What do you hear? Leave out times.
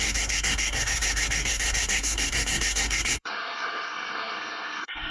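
A steady, rapidly pulsing insect chorus in summer woodland.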